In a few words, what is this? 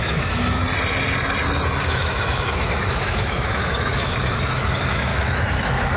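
spray foam can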